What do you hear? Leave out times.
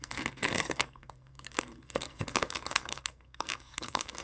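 Clear plastic bag crinkling in quick, irregular crackles as a hand rummages through the jelly beans inside it.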